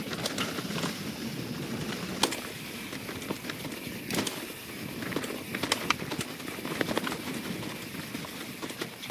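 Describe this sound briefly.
Full-suspension YT Jeffsy 27 mountain bike rolling fast down a rocky, leaf-covered trail: continuous tyre and trail noise, with frequent sharp clicks and knocks of the chain and frame rattling over rocks and roots.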